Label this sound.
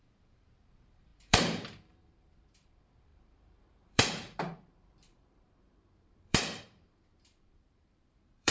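air pistol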